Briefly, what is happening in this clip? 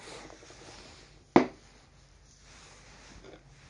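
Paintbrush rubbing and scrubbing across sketchbook paper as an ink wash is laid on.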